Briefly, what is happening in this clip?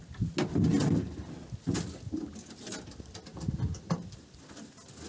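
Irregular thumps, knocks and rustling as gear and a cloth sack are handled and shifted about in a metal boat.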